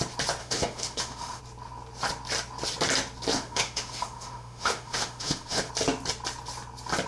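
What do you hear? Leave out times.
A deck of tarot cards being shuffled by hand: a long run of quick, irregular card flicks and riffles.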